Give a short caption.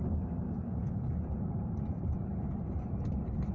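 Steady low rumble of a car's engine and tyres on the road, heard from inside the moving car's cabin, with the engine note shifting a little up and down.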